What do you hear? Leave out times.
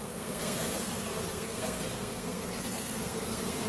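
Steady buzzing of a mass of honeybees just shaken out of a package cage, many flying and crawling over the heap on the ground.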